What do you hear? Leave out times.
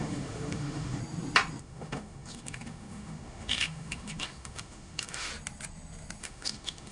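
Kitchen handling sounds: eggs tapped and handled over plastic bowls with sharp clicks.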